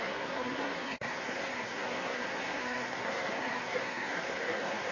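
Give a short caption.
Stationary steam engines running: a steady mechanical din with a few faint steady tones.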